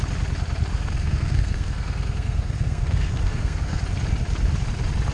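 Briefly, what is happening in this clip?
Harley-Davidson Street 750's V-twin engine running steadily at low speed as the motorcycle is ridden over a rough, rutted dirt track, a low rumble.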